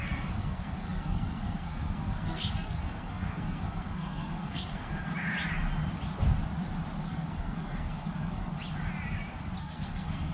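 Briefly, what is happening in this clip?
Wild birds calling outdoors: many short, high chirps and a few brief whistles.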